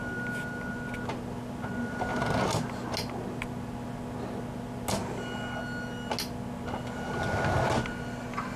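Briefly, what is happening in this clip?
Small electric motors raising and lowering the roll-up doors of a processor-controlled model vehicle shed: a thin whine in stretches, broken by several sharp clicks, over a steady low hum.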